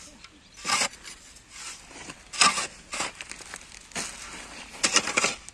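Long-handled shovel scraping and digging into dry, stony soil: several short gritty scrapes, a second or so apart, with a cluster of them near the end.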